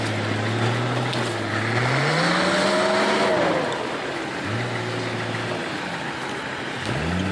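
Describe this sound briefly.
Off-road 4x4's engine revving up and easing off over and over as the vehicle works through deep snow, short of traction without a differential lock.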